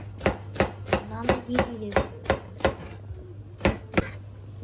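Cleaver slicing a luffa into rounds on a plastic cutting board: nine even chops at about three a second, a pause, then two more near the end.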